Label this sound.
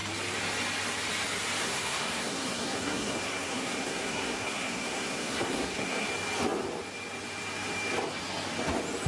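vacuum cleaner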